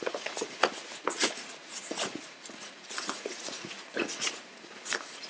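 Irregular quick rustles and light scrapes of a cotton fabric basket, stiffened with interfacing, being handled as its top edge is folded down by hand.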